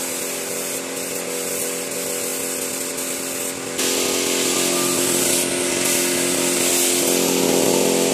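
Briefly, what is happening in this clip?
Compressed-air spray gun hissing steadily as finish is sprayed onto a teak sofa, over a steady hum.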